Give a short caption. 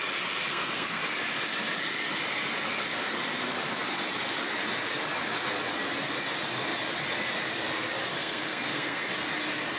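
Model trains running on track: a steady whir of small electric locomotive motors and wheels rolling on the rails.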